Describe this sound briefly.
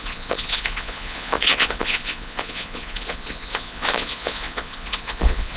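A plastic bag rustles as chopped vegetables tumble out of it into a pot.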